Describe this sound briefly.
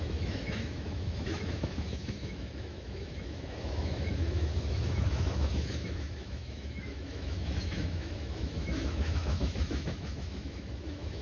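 Covered hopper cars of a freight train rolling past close by: a steady rumble of steel wheels on rail with clicks from the wheels, swelling and easing as each car goes by.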